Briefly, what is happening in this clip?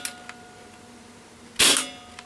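KWA KMP9 gas blowback airsoft SMG firing single shots on green gas through a chronograph.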